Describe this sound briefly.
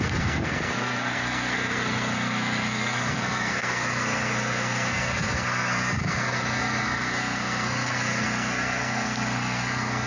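An engine running steadily at an even speed.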